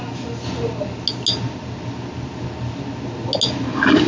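Two pairs of quick computer mouse clicks, one about a second in and one near the end, with near silence between them.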